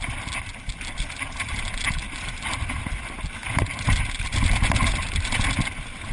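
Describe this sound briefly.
Mountain bike riding fast down a hard-packed forest trail, heard from a GoPro on the rider or bike: a steady low rumble of tyres and rushing air, broken by frequent sharp rattles and knocks as the bike goes over bumps.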